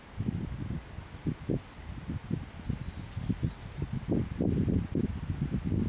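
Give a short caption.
Wind buffeting the microphone in irregular low rumbling gusts, in two long spells, with a steady high-pitched insect call running underneath throughout.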